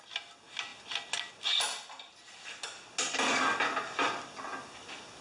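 Light metallic clinks and clatter from handling a lawnmower engine's sheet-metal rewind starter housing and working on the engine: a few sharp clicks over the first two seconds, then a burst of rattling about three seconds in.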